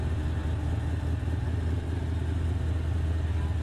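A vehicle engine idling steadily close by: an even, low hum that does not rise or fall.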